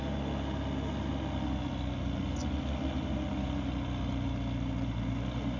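Manitou telehandler's diesel engine running steadily under load as it pulls a 4x4 stuck in mud on a tow strap.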